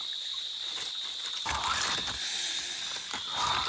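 Aluminium foil and leaf wrapping crinkling and rustling in two bursts, about one and a half and three and a half seconds in, as a foil-wrapped parcel of cooked food is pulled open. A steady high insect drone runs underneath.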